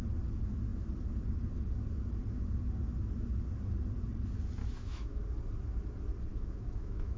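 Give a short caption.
Steady low rumble of the ferry's machinery heard inside a cabin.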